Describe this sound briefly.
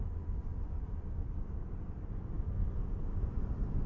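Motorcycle being ridden along a road, heard from the rider's seat: a steady low rumble of engine and wind noise.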